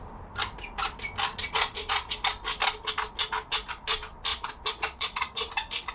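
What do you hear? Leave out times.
Handheld caulking gun clicking as it is loaded with a cartridge of adhesive.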